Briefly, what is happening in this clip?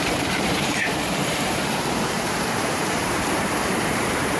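Steady rush of water over the rocks of a shallow river's rapids.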